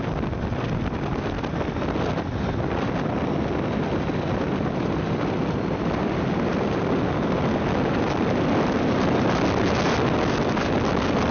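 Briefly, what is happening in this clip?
Motorcycle ridden at speed, its engine running under heavy wind noise on a bike-mounted camera's microphone.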